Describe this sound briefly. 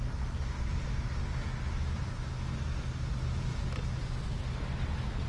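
Iowa Traction steeple-cab electric locomotive hauling loaded gondolas past: a steady low rumble mixed with wind on the microphone.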